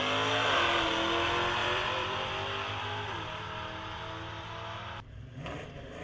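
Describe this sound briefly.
Drag-racing car's engine idling at the starting line as a low rumble.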